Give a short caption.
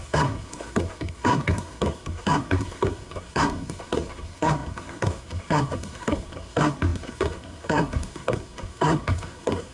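Shop-built hand shaper cutting a key slot in a 1018 steel block.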